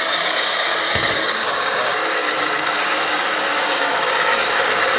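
Radio-controlled scale MAN timber truck driving under a load of long timber: a steady whirr from its electric drive motor and gearbox.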